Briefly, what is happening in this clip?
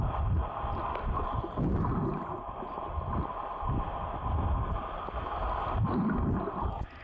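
Underwater water noise.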